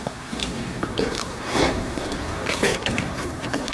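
A few soft, scattered clicks and rustles of close handling noise over faint low room tone, with no plucked notes.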